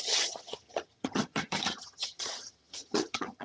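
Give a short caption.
Packaging being handled by hand: crinkling and tearing in repeated rushes.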